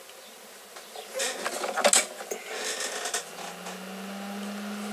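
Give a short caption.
Handling noises of a soldering iron and aluminium foil on a desk: scattered rustles and a few sharp clicks.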